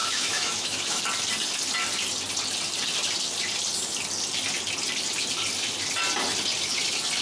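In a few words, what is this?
deep frying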